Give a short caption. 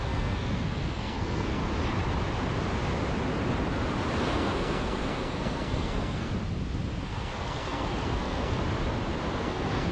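Ocean surf washing and breaking in the shallows, a steady loud rush with wind buffeting the microphone.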